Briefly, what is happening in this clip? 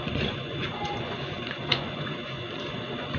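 A person chewing food close to the microphone, with wet mouth sounds and scattered sharp clicks.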